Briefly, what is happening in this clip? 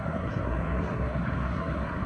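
Steady low rumble of vehicles, slowly growing louder.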